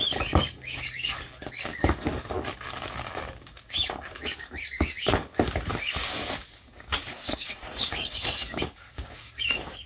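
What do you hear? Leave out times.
Inflatable vinyl bunnies squeaking as they are rubbed and squeezed by hand.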